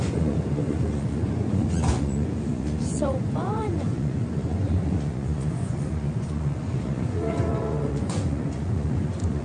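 Steady rumble of a South Shore Line electric commuter train car running along the track, heard from inside the car, with a few sharp clicks from the rails. About seven and a half seconds in, a short steady tone sounds for under a second.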